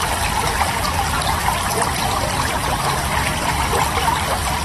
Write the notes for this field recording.
River flow, summer time @ Martinovo Selo, Grobnik region, Croatia.